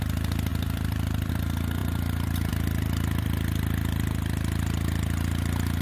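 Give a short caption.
Kawasaki W800 Street's 773 cc air-cooled parallel-twin engine idling steadily through its stock twin peashooter exhausts.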